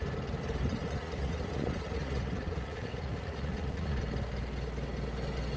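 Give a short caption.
Clark C40 LPG-fuelled forklift engine running steadily at low revs while the hydraulics lift the forks up the mast.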